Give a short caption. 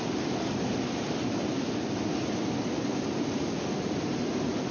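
Steady, loud machinery noise of a hot rolling mill, with powered roller tables and mill stands running as red-hot steel bars are carried along them.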